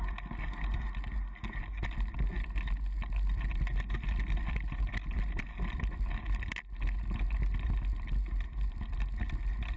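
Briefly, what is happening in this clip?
Wind buffeting the microphone of a camera riding on a mountain bike, a constant heavy rumble mixed with the rattle of tyres and bike over a dirt trail.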